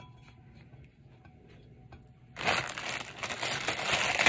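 Clear plastic wrapping crinkling as it is handled, starting suddenly about halfway through and staying loud.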